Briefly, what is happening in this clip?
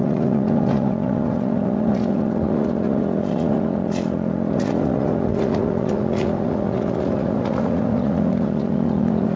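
Federal Signal STH-10A electromechanical outdoor warning siren sounding its Full Alert steady tone: one held, horn-like chord of several pitches that gradually grows quieter.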